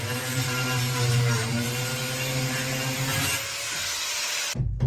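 Corded angle grinder running, cutting into the wooden edge of a ceiling, its pitch wavering under load. It winds down and cuts off sharply about four and a half seconds in, followed by a few light knocks.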